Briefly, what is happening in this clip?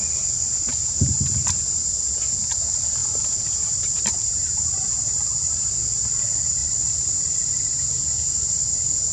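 Insects droning continuously at one high, unchanging pitch, over a low steady rumble.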